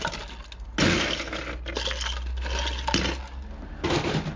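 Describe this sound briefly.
Ice cubes clattering and knocking as they are scooped from a freezer drawer into a plastic cup.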